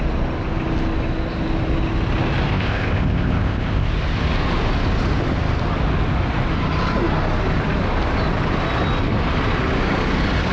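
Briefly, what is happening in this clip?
Busy city street traffic: cars and motor scooters running and passing close by, a steady rumble.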